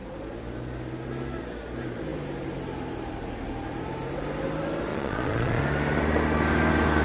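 A car's engine pulling in second gear up a muddy, rutted track. Its pitch dips and then rises again, and it grows steadily louder as the car comes closer.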